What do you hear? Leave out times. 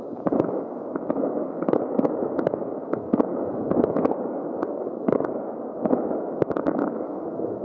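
Many distant fireworks and firecrackers going off at once, blending into a steady rumble with frequent sharp cracks.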